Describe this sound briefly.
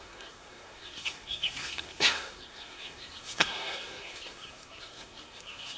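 Wet clay mud being pressed and slapped by hand, with a few sharp slaps.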